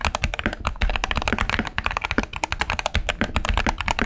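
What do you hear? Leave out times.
Fast, continuous typing on a Tecware Veil80 75% mechanical keyboard with Gateron Yellow linear switches, lubed stock stabilizers with Micropore tape and two layers of Tempest tape inside the case. There are a few brief pauses between bursts of keystrokes.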